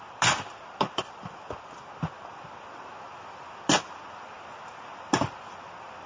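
Hatchet chopping kindling on a wooden chopping stand: three hard, sharp chops into the wood, the first the loudest, with a few lighter taps in between.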